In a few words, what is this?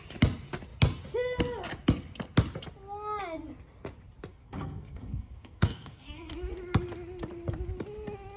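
basketball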